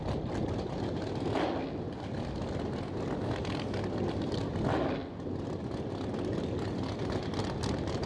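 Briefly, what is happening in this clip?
Loud, choppy idle of big race engines on no-prep drag cars at the starting line, rapid and crackly.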